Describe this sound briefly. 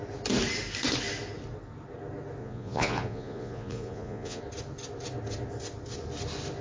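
Plastic parts of a Makita HP347D cordless drill being handled: scattered clicks, light rubbing and taps from the trigger switch and housing.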